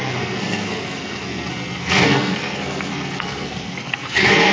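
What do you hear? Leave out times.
Car doing a burnout.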